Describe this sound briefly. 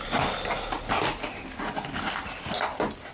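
Cardboard shipping box being folded shut by hand, its flaps scraping and creasing, with crinkling and rustling from the packing paper and foil inside.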